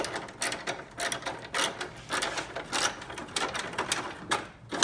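Small socket ratchet clicking in quick, uneven runs as it is worked back and forth to loosen a tight bolt.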